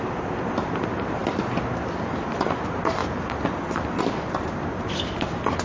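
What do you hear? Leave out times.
Tennis rally on a hard court: rackets striking the ball and the ball bouncing on the court surface, a series of sharp pops and knocks at irregular intervals.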